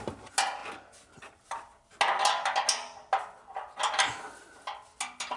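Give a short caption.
Cordless ratchet running in several short bursts on exhaust fasteners under a car.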